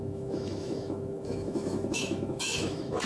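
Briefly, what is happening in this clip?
Metal spoon scraping and clinking against a ceramic plate while couscous with sugar is stirred. There are a few short scrapes.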